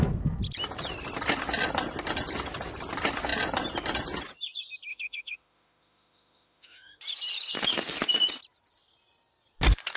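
Scraping and clattering as small toy vehicle parts are handled and hitched together, with a sharp click about nine seconds in. Short bird chirps come in between.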